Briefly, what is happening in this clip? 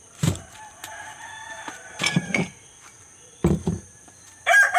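Roosters crowing, four crows in turn.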